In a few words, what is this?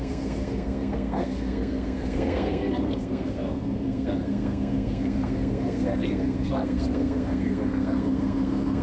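car engine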